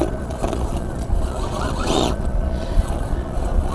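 Electric RC rock crawler (MST CFX) working over rock: a short raspy whir from its motor and drivetrain about two seconds in, over a low steady rumble.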